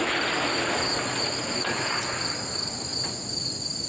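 The echo of a 6mm ARC rifle shot dies away over the first second, over a steady high chirping of insects. A faint sharp ping comes about two seconds in: a distant steel target being hit.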